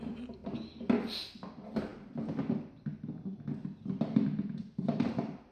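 A puppy tussling with its blue toy chicken under a wooden shelf: a run of irregular knocks and scuffles, several a second, fading out near the end.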